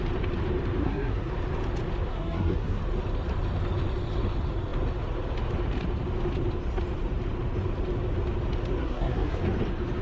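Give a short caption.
Steady rumble of wind on an action camera's microphone while riding a bicycle, mixed with tyre noise on asphalt and a constant low hum.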